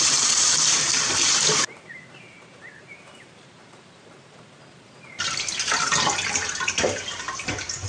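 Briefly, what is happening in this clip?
Kitchen tap running steadily into a stainless steel sink, rinsing the seeds out of boiled chilies in a plastic colander.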